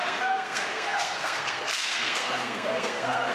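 Live ice hockey play: skates scraping the ice and sticks and puck striking in a string of sharp cracks, over steady arena noise with brief shouts.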